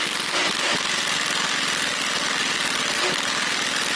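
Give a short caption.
Half-inch pneumatic impact wrench running steadily as it drives the harmonic balancer's securing bolt tight into the crankshaft.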